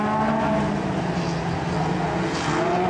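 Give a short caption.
Several racing cars' engines running together on a dirt track.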